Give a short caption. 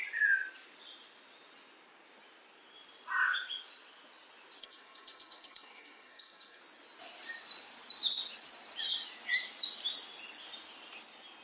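Small songbirds singing: high-pitched chirps and rapid trills in repeated bouts, with short pauses between them.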